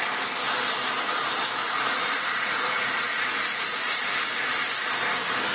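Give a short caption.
Powder spray-welding torch flame hissing steadily as weld is laid into a preheated cast iron cylinder head.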